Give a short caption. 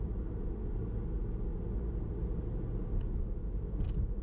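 Car idling at a standstill.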